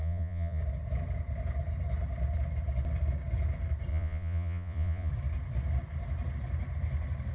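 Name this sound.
truck engine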